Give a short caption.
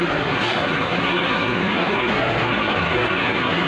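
A small motor vehicle's engine running steadily at an even speed, with road and wind noise, as heard from a moving vehicle.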